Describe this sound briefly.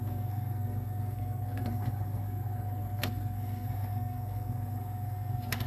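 Steady electrical hum from an energised control panel and variable frequency drive, a low drone with a thin steady tone above it, with a few light clicks of keypad buttons.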